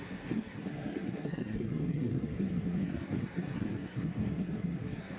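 Wind buffeting the microphone: a steady low rumble that rises and falls without a break.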